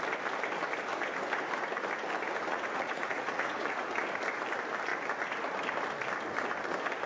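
Audience applauding: a dense, steady clatter of many people clapping.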